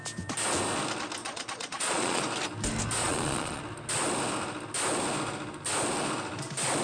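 A Smith & Wesson M&P 2.0 9mm pistol fired at a steady pace of about one shot a second. Each shot is sharp and echoes in an indoor range.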